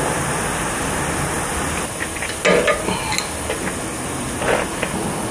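Wrench and brass air-line fittings clinking and tapping as a truck's air-bag dump valve is unhooked, with the sharpest metal clink about halfway through, over a steady faint hiss.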